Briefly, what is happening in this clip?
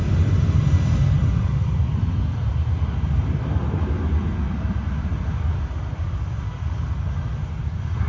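Jet engines of Blue Angels F/A-18 Super Hornets running on the runway.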